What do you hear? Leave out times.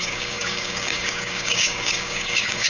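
Hands handling a silicone mold and a ring of foam core board, pressing them together.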